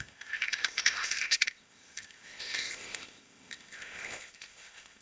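Small die-cast metal toy cars clinking and rattling as they are pushed along by hand and knock together, in three bursts, the first and loudest lasting over a second.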